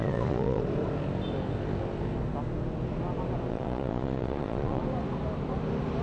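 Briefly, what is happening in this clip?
Road traffic going by, a steady rumble of engines and tyres.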